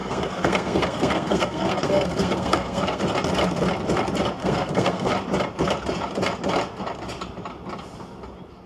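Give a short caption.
Arrow suspended roller coaster train running along its steel track.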